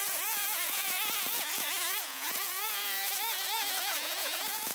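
Honeybees buzzing close around the hives, several at once, their pitch sliding up and down as they fly past the microphone.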